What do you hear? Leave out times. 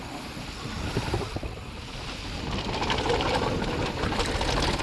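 Mountain bike riding down a dirt trail: wind buffeting the microphone over a steady rumble of tyres, with occasional sharp knocks as the bike hits bumps.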